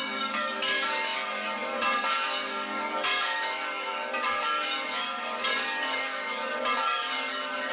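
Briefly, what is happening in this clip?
Church bells pealing together in a semi-plenum, most of the tower's bells sounding at once in a dense, continuous stream of overlapping strikes. The two small treble bells are silent because of a technical fault.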